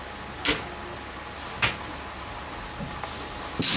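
Poker chips clicking together as a player handles a stack: two single sharp clicks about a second apart, then a louder clatter near the end.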